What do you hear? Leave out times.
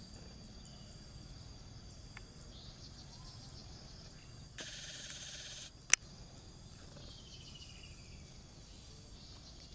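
Open-air rural ambience with a steady high insect drone.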